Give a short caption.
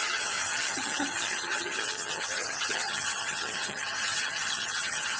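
Bathroom sink faucet turned on, with a few clicks from the handle.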